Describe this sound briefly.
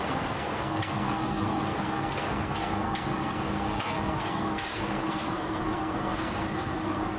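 Factory workshop noise: a steady machine hum with scattered clicks and knocks from work on the production line.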